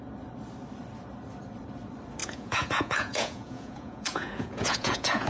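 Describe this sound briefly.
Makeup items being rummaged through.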